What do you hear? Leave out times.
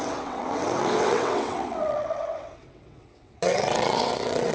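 A car doing donuts in tyre smoke, its engine revs rising and falling again and again over tyre squeal.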